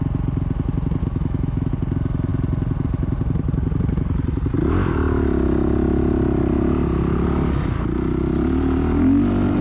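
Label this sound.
motorcycle engine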